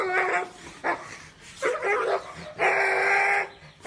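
A dog barking in a series of short barks, with one longer, drawn-out call about three seconds in.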